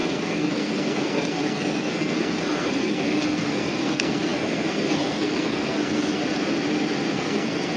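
Steady jet-engine noise and rushing air heard inside an airliner's cabin during take-off, with a faint, wavering drone underneath.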